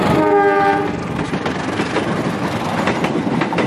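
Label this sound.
train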